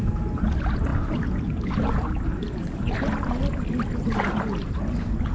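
Water lapping and trickling in small irregular splashes around a freshly sunk cast net, over a low steady rumble.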